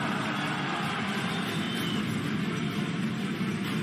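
Steady background din of a crowd in an indoor swimming-pool arena, with no distinct events.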